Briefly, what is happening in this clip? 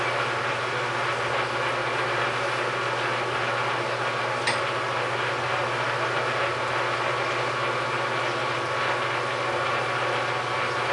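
Metal lathe running steadily, turning a steel shaft while split bronze bearing halves are held on it by hand and lapped to a close fit.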